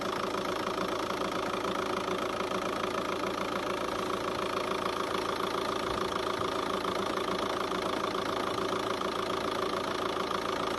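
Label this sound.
car engine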